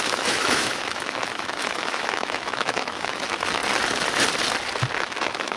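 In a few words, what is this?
frying food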